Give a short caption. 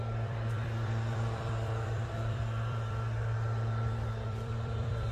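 A steady low mechanical hum with a faint noise bed behind it, unchanging throughout, like an engine or traffic drone.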